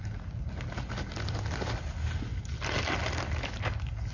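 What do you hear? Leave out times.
A plastic potting-soil bag crinkling and rustling as soil is poured and shaken out of it.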